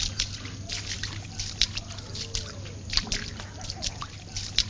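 Shallow floodwater splashing and sloshing in irregular sharp splashes, over a low steady hum.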